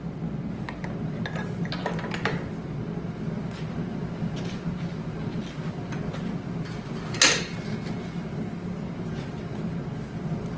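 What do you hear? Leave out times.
Hand hammer striking red-hot steel held upright in a blacksmith's leg vise.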